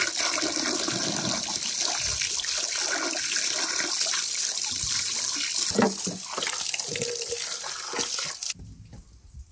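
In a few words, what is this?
pouring water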